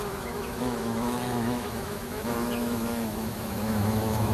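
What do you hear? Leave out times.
Honeybees buzzing close by in numbers: a steady drone with wavering pitch that swells as single bees fly near.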